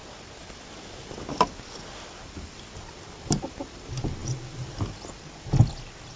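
Scattered knocks and light clatter of fishing rigs and a paddle being handled in an inflatable boat, with the loudest knock near the end.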